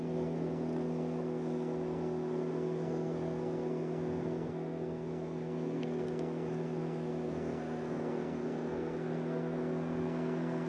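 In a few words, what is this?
diesel locomotive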